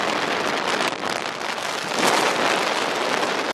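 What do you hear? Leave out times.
Steady wind and road rush picked up by a camera riding on a moving motorbike.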